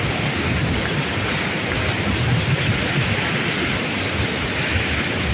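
Steady rush of whitewater from the Una river's rapids and waterfall.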